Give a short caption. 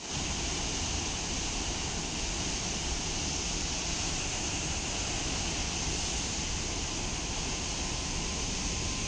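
Gauri Kund waterfall: a silt-laden river plunging into a rock gorge, giving a loud, steady rushing roar of falling water.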